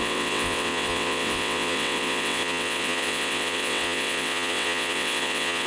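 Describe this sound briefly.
Valveless pulse jet running on its test stand, boosted by a 70mm electric ducted fan.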